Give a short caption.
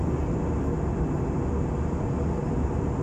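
Airliner cabin noise in cruise flight: a steady low rumble of engines and rushing air, with a faint constant hum, unchanging throughout.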